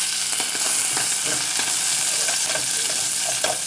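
Cubes of desalted carne seca (dried salted beef) sizzling steadily as they fry in a little oil in a pot, with faint scattered clicks from a silicone spatula stirring them.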